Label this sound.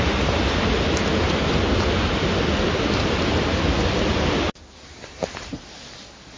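water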